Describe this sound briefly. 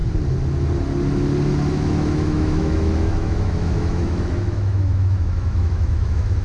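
Dacia Logan Cup race car's engine heard from inside the cockpit under racing load, its note rising and falling as the car accelerates and slows for corners, over a constant low rumble. A steady hiss of tyres and spray on the wet track runs underneath.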